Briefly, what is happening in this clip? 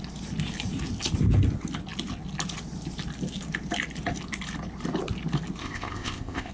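Two Welsh corgis biting and chewing peeled melon fed by hand: a steady run of short clicks and smacks from their mouths.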